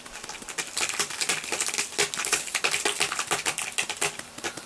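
Irregular light tapping and rustling from hands patting and stroking two cats' fur, with a few sharper taps.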